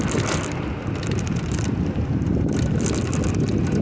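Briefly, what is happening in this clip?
Wind buffeting the microphone and tyre rumble from an electric bicycle riding along a paved bike path.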